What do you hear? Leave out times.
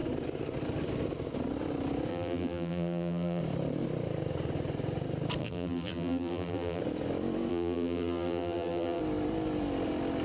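Off-road trail motorcycle's engine running under way.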